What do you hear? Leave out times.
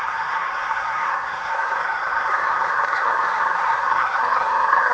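OO gauge model train running along the track: a steady electric motor hum with wheel noise, growing louder as it passes, with a few faint clicks.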